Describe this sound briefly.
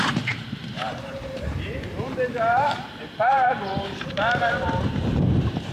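A grey horse's hooves trotting on a sand arena under a rider, a steady run of soft footfalls.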